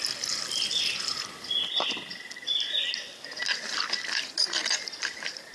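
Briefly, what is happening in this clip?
Water poured into a pot of cut jackfruit seeds.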